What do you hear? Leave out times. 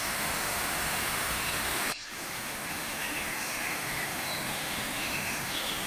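Waterfall's steady rush of water over rocks.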